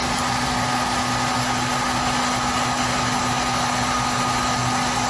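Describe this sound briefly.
Harbor Freight heat gun running steadily, an even fan-motor rush with a constant hum and whine, while it shrinks heat-shrink tubing over a wire.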